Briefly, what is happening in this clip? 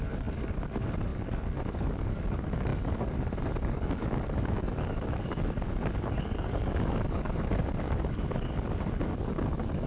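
Single-cylinder scooter engine accelerating hard.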